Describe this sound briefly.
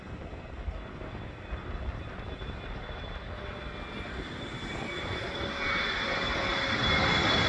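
Boeing 777-300ER on final approach: its twin GE90 turbofans give a jet rumble with a thin whine that grows steadily louder as the airliner comes in low overhead.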